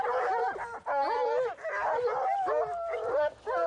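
A pack of hunting hounds baying and howling together, many voices overlapping, in full cry on a wild boar. The calling breaks off briefly about a second in and again near the end.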